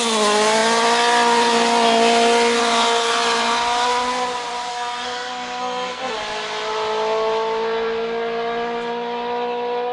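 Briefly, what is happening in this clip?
Rally car engine at high revs passing close.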